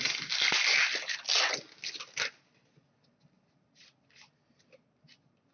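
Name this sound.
card pack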